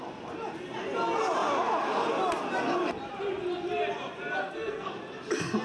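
Many overlapping voices calling and shouting at a football match, with a couple of sharp knocks and a louder thud near the end.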